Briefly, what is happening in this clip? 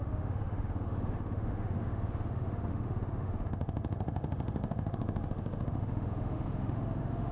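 Royal Enfield Bullet 500's air-cooled single-cylinder engine running steadily under way, a fast even pulse, heard from the rider's seat with wind noise.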